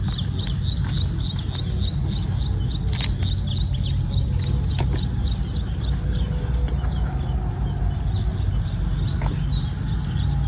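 Riverside ambience: a steady low rumble, with insects chirping in a quick repeating series high above it and a few faint bird calls.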